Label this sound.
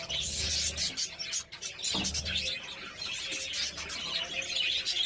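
budgerigar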